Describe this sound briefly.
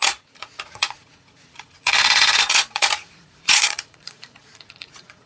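Hammer tapping a flat-blade screwdriver against the steel bottom cone race of a scooter's steering stem to drive the press-fitted race off.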